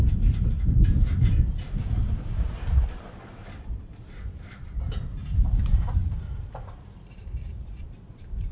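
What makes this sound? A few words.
metal handling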